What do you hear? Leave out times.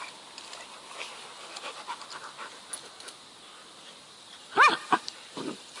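Two dogs play-wrestling: panting and scuffling.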